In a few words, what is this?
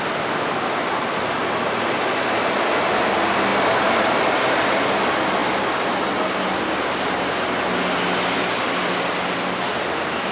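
electric train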